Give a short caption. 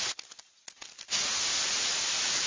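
Gas torch flame hissing steadily as it heats a sand-filled steel exhaust pipe for bending.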